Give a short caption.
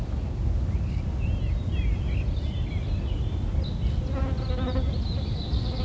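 Outdoor ambience: scattered short bird chirps and a high buzzing over a steady low rumble.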